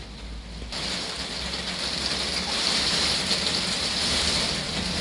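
Very heavy rain falling on a shed roof, a steady hiss that grows louder about a second in.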